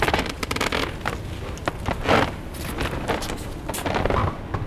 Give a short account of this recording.
cardboard being walked on, people talking and moving, snoring sounds from video projection